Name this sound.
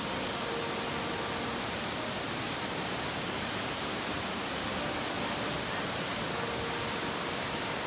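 river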